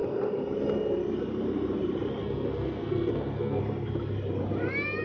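Honda Pioneer 1000-5 side-by-side's parallel-twin engine running steadily while driving along a gravel trail, with rumble from tyres and chassis, heard from inside the open cab. A short pitched call is heard near the end.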